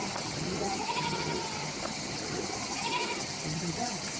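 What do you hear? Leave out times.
A herd of miniature goats bleating now and then, in short calls.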